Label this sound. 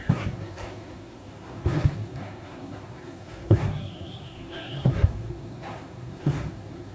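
embroidery needle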